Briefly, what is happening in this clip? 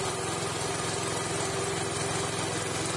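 Small petrol engine driving a stone chili-grinding mill, running steadily under load as fresh chilies are ground into paste.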